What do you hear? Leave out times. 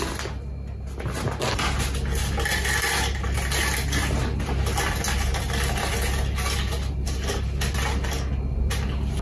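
Whole dried red chillies dropped by hand into the plastic bowl of a Cuisinart mini food processor: a continuous light pattering and rattling of dry pods on plastic.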